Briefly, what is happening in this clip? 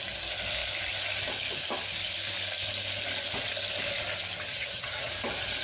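Minced beef kofta balls sizzling steadily as they part-fry in hot oil in an aluminium pressure cooker. A steel spoon turns them.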